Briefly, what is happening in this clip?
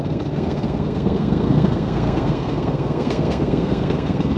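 Dirt bike engine running at low trail speed, its revs rising and falling as the throttle is worked, with several short swells of louder revving.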